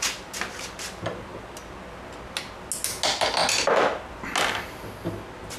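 Steel parts clinking and rattling against each other at a bench-top arbor press: a few separate clinks, then a quick flurry of metallic clatter about two and a half to four seconds in.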